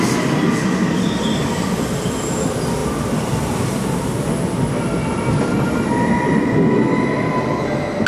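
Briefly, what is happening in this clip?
Alstom Régiolis electric multiple unit rolling slowly along the platform.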